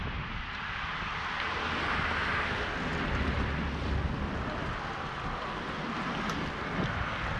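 Wind buffeting the microphone: an uneven low rumble over a steady rushing noise.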